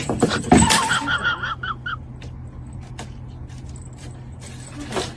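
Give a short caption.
A cat pounces and scrambles on a wooden floor after a feather wand toy, making quick knocks and scrabbling.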